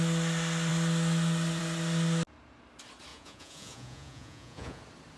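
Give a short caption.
Festool random orbital sander running steadily with its pad pressed against a boat hull.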